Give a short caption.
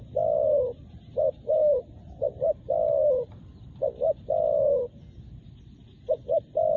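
A dove cooing over and over: short low coos in quick groups of two to four, with brief gaps between the groups. A faint steady high-pitched whine runs underneath.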